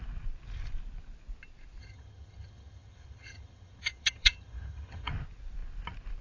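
Gloved hands crumbling dug soil and a serrated hand digger scraping and knocking in the dirt: a soft rustle, then scattered sharp clicks, the loudest three close together about four seconds in.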